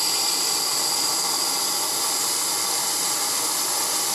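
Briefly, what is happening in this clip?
Handheld butane kitchen torch flame hissing steadily as it caramelizes a sugar topping.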